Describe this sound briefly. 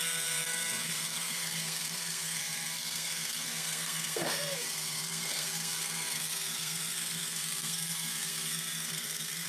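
Battery-powered electric pedicure foot file running with a steady, even motor hum as its roller head spins.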